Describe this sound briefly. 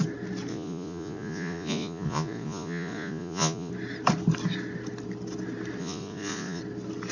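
Slime mixed with instant snow being kneaded and squeezed by hand, giving faint, scattered sticky clicks and crackles. A steady low hum runs underneath.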